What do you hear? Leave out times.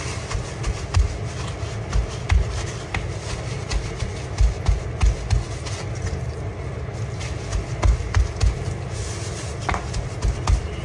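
Paper towel pressed and rubbed over raw pork chops on a bamboo cutting board to pat them dry: irregular soft thumps with faint rubbing in between.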